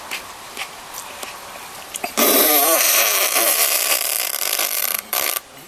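A man laughs under his breath about two seconds in: a short low voiced chuckle that trails into a long hissing exhale of about three seconds, his reaction to the heat of a habanero-type chile he is eating.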